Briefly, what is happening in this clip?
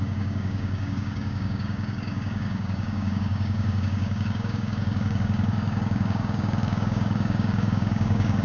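Lawn mower engine running steadily with a low hum.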